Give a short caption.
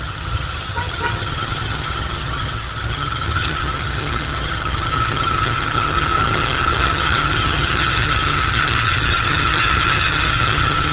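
Motorcycle engine running at low speed through city traffic, mixed with road and traffic noise, heard from a camera mounted on the bike.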